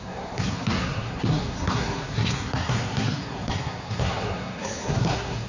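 Basketball being dribbled on a hard court, bouncing about twice a second, with a few short high sneaker squeaks between the bounces.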